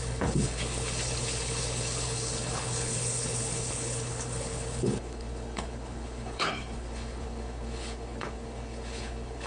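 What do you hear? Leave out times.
Melted butter sizzling on a hot flat-top griddle.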